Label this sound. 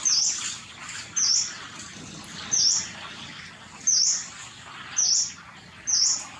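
bird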